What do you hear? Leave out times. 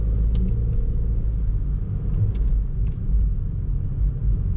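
Steady low rumble of a car being driven, heard from inside the cabin: engine and road noise, with a few faint ticks.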